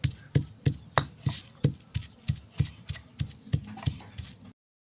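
Stone pestle pounding garlic cloves and salt in a stone mortar, with sharp knocks about three a second. The knocks cut off suddenly near the end.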